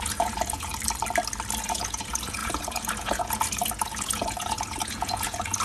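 Water trickling and splashing in a sink, with many small drips and splashes.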